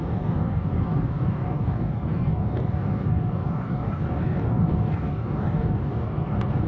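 Steady cabin noise of a jet airliner on approach with flaps extended: a dense low rumble of engines and airflow, with a faint steady whine above it.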